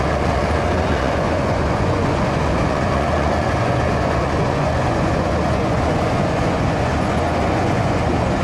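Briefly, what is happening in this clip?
Tatra 8x8 trial truck's diesel engine running steadily and loud under load as the truck crawls through deep mud.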